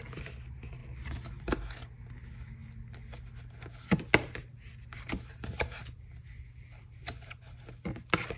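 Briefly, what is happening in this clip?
Paper calendar pages being turned and handled, with irregular soft rustles and light taps.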